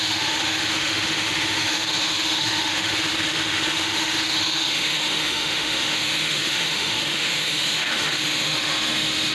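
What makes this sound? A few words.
spray gun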